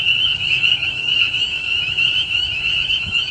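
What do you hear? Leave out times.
A dense chorus of many frogs calling at once from a marsh: a continuous, high-pitched mass of overlapping calls with no break. It is a breeding chorus of males calling for mates.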